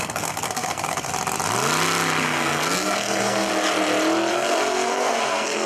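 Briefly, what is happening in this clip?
A car engine running steadily.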